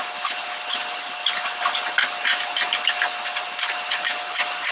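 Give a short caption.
Black felt-tip marker scratching in short, quick strokes along the torn deckle edge of magazine paper: a faint, irregular string of small scrapes.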